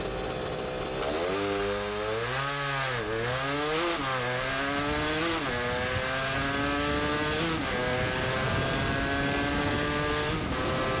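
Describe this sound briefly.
Beta RR50 supermoto's 50cc two-stroke single-cylinder engine running under way.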